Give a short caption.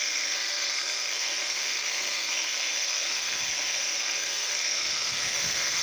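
Steady, loud hiss of compressed air venting from the brake pipe through an LHB passenger coach's alarm-chain (emergency brake) valve. It is the sign that the emergency chain has been pulled and the valve not yet reset.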